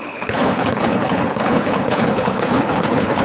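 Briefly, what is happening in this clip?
Daytime fireworks: a dense, near-continuous barrage of bangs and crackling.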